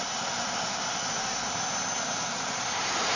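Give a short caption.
Jet engines on a homemade go-kart running with a high whine that falls in pitch.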